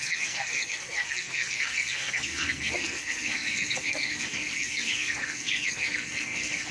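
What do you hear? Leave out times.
A large flock of broiler chickens in a poultry shed: a dense, continuous chatter of many overlapping chirps and clucks.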